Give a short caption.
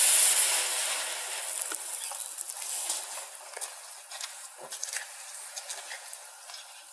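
Overcharged lithium-ion phone battery venting gas in thermal runaway.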